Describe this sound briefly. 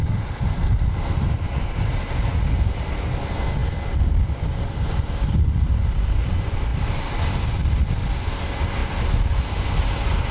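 Twin-engine F/A-18F Super Hornet jet idling: a steady high turbine whine over a constant low rumble.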